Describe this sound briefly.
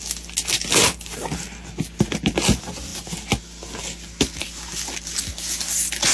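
Cardboard shipping box being opened by hand: packing tape slit with a box cutter and torn away.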